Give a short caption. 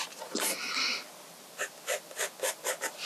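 Graphite pencil drawing on watercolour sketchbook paper: irregular short scratchy strokes as lines are sketched in.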